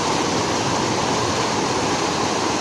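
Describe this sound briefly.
Rocky river cascade: white water rushing steadily through a narrow chute between boulders.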